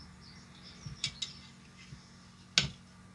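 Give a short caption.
Small clicks and taps of resistor leads being pushed through a circuit board and bent over to hold them in place.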